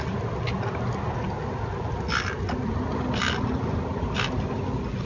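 Steady low outdoor background rumble, broken by four short, sharp scratchy sounds spaced about a second apart.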